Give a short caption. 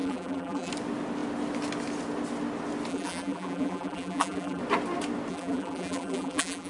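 Scattered light metallic clicks and clinks from rifle and cartridge handling on a range bench.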